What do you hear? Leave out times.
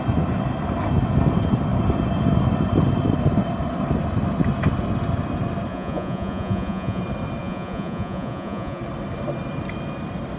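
Alstom Citadis tram running past on its tracks.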